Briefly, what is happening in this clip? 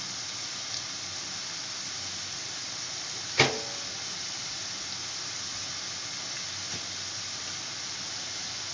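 Potato strips deep-frying in hot oil in a frying pan: a steady sizzle. About eight sharp clicks and knocks stand out above it.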